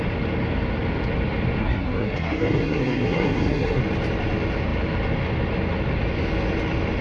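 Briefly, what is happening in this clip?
Cabin noise inside a Volvo B9R coach with Caetano Levante body: its rear-mounted six-cylinder diesel running with a steady rumble of road noise as the coach travels.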